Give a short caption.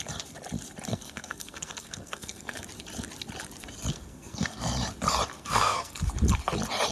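A dog licking and chewing a frozen yogurt popsicle.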